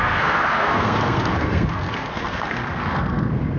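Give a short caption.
Renault 5 rally car passing at speed.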